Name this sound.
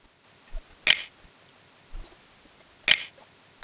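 keyboard click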